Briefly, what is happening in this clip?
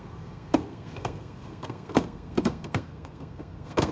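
Irregular sharp clicks and knocks of hands handling cables and parts inside an open desktop computer case, over a steady low hum.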